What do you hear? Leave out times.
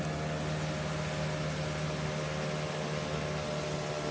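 Motorboat engine running at a steady cruising speed while towing a tube, a constant hum over the rush of the boat's wake.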